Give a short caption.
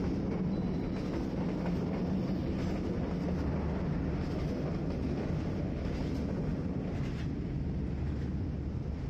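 Vietnam Railways SE3 diesel-hauled passenger train passing close by.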